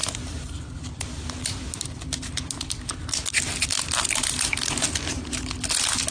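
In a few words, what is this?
plastic wrap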